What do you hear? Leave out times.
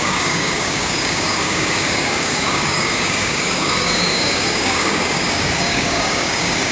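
Steady rushing of an artificial indoor waterfall, an even wash of water noise with no pauses.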